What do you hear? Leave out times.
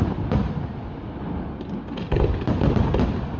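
Fireworks display.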